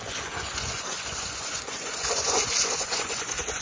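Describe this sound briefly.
Garden hose spraying water onto a skinned elk skull and the grass beneath it, a steady hiss.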